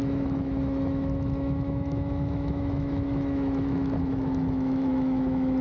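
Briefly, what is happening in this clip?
Suzuki GSX-R sportbike engine running at steady cruising revs, with wind noise on the microphone.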